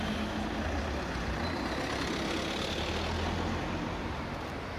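Road vehicle engine and traffic noise, swelling to its loudest about three seconds in, then easing.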